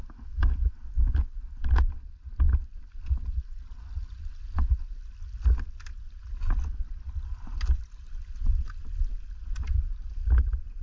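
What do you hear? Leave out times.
Footsteps tramping through snow in a steady walking rhythm, each step a dull thump, with the clicks of trekking poles planted alongside.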